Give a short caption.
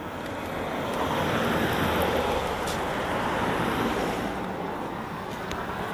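A road vehicle passes close by.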